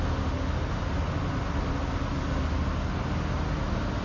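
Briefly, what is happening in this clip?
A steady low mechanical drone with a noisy background haze.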